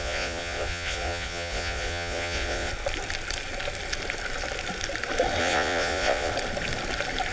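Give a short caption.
Underwater ambience heard through a camera's waterproof housing: a steady, muffled watery rush with many faint scattered clicks.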